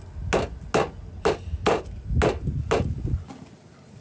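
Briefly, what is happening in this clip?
Heavy knife scaling and chopping small fish on a wooden stump chopping block.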